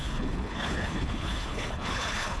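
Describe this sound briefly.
Cyclocross bike ridden hard on a dirt course: wind rushing over the bike-mounted camera's microphone and tyres rolling over the ground.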